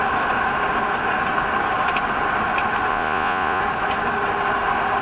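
Steady engine and road noise inside a moving car, even throughout, with a couple of faint ticks.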